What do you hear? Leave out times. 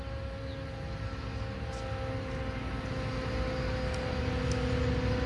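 Outdoor warning siren holding a steady chord-like tone that sags slightly in pitch and grows gradually louder, over a low rumble.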